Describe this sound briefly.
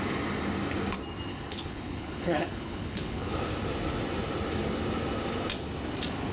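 Gasoline being pumped from a gas-station pump nozzle into a car's tank, a steady rushing hum.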